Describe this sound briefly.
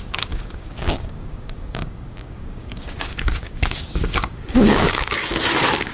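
Paper pages of an instruction booklet rustling as they are turned and handled.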